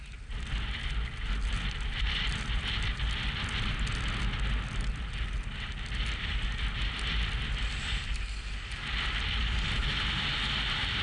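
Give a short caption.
Skis hissing and scraping over snow during a descent, with wind buffeting the camera's microphone.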